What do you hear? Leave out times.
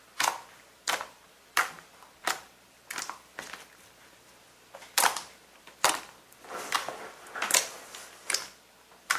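Hands kneading and pressing a glossy green slime, giving sharp, wet pops and clicks at irregular spacing as air pockets in it are squeezed and burst.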